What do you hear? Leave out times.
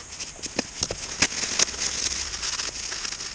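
Hands at work on a differential's pinion flange: a shop rag rubbing and nitrile gloves rustling.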